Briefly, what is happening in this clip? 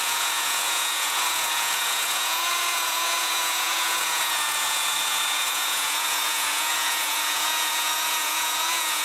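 McCulloch electric chainsaw running with a steady motor whine.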